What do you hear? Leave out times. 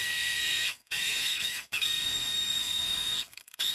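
Electric hand blender puréeing soup in a saucepan.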